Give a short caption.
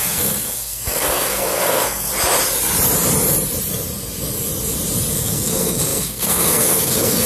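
Handheld steam cleaner blowing steam with a steady hiss. The hiss cuts off and starts again many times as the trigger is released and pressed.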